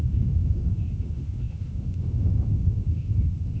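Low wind rumble on the microphone, with small birds chirping faintly now and then.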